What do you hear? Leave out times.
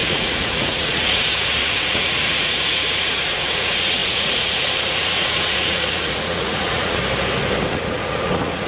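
Twin-engine Embraer E-190 jet taxiing, its CF34 turbofans running at taxi power.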